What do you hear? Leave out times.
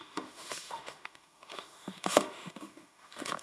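Handling noise: irregular light clicks, knocks and rubbing as the tablet and the recording phone are moved about.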